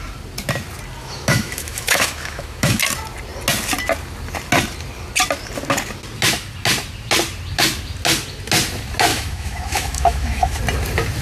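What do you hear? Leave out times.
A heavy cleaver chopping and splitting a green bamboo tube.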